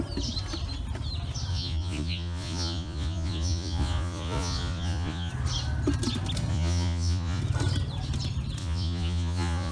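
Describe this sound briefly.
A brood of Pekin ducklings peeping nonstop, many short high peeps overlapping, with light clicks and taps as they peck at feed in a metal bowl. A low rumble runs underneath.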